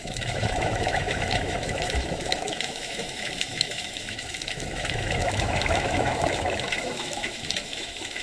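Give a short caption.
Scuba diver breathing through a regulator underwater.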